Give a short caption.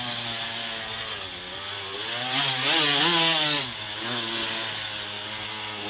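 2009 Kawasaki KX105 supermini's two-stroke single-cylinder engine revving hard in about four surges, its pitch rising and falling, and dropping back to a lower note between them as the rider accelerates and backs off around the dirt track.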